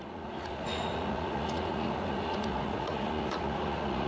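Screwdriver and screw tapping and clicking against a plastic bracket as a coarse-thread screw is started into a plastic standoff: a ringing clink about a second in, then two sharp clicks near the end, over a steady fan-like hum.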